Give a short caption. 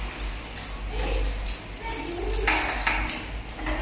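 Light clicks and taps from two lovebirds' beaks and feet on a plastic cage ledge, with a few short dry rustles from the oat stalk they are nibbling and tugging.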